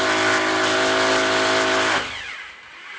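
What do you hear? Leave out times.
Corded electric drill boring into the wall, running at a steady speed.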